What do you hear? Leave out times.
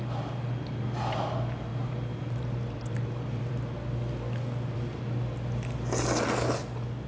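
Jajangmyeon noodles slurped from a bowl. There are about six separate loud slurps.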